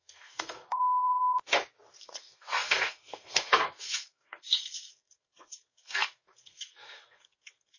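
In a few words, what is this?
handling noise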